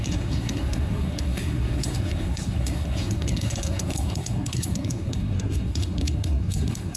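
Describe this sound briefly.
Small metallic clicks and ticks as bolts and a Shimano post-mount adapter are handled and fitted to a Zoom mechanical disc brake caliper by hand, over a steady low background hum.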